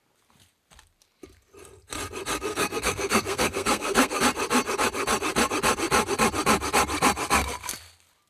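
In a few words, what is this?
hand saw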